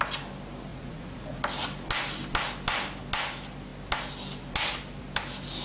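Chalk writing on a blackboard: a run of short scratchy strokes and sharp taps as numbers and brackets are written.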